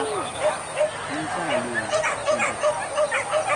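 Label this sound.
dog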